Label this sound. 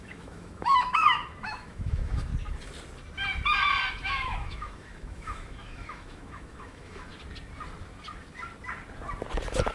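rooster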